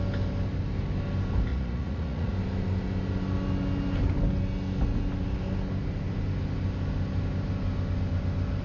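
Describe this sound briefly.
Heavy diesel engine of earthmoving machinery running steadily under load, its pitch shifting slightly now and then.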